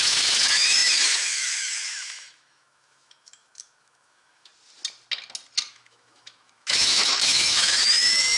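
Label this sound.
impact wrench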